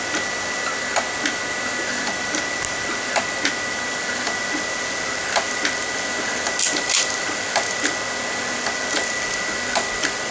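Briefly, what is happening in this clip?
MakerBot Thing-O-Matic 3D printer running a print: its stepper motors whir with a steady high whine, broken by sharp, irregular clicks and ticks, some in quick pairs, as the print head and platform move.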